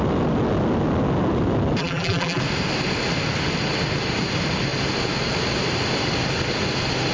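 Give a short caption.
Pitts Special aerobatic biplane's engine and propeller running steadily, a continuous drone mixed with wind rush on an onboard camera.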